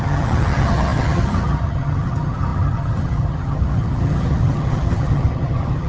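Steady drone inside a Mercedes-Benz Actros truck cab at road speed: engine and tyre noise, with a hiss that swells and fades about a second in.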